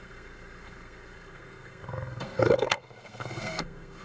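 Lion roaring: a loud roar starting about halfway through, followed by a shorter, quieter second call.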